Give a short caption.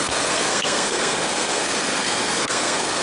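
Lock pick and tension wrench working the pins of a 6-pin Schlage-style knob cylinder during single-pin picking.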